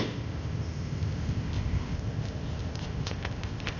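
Gloved hands working a mechanical seal onto a metal pump shaft: one sharp click just after the start, then a few faint light clicks near the end, over a steady low hum.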